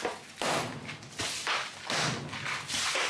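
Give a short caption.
Hammer blows breaking up a cement wall, struck from overhead in a quick, uneven run of sharp cracks and knocks, with pieces of the wall breaking away.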